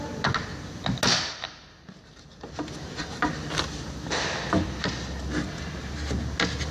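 Sharp clicks and taps of plastic slat holders being pressed into the steel side rail of a wall-bed frame, the loudest about a second in. A short scraping comes near the end as a wooden bed slat is slid into a holder.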